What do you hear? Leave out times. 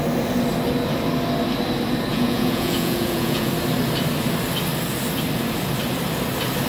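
Sandingmaster SA-3200-1350 wide-belt sanding machine running steadily: the drone of its sanding-belt motors and feed.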